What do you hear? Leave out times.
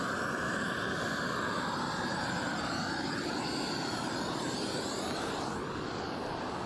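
Gas burner torch running with a steady rushing hiss while heating a bitumen waterproofing membrane onto the concrete foundation wall. A faint tone in it wavers now and then.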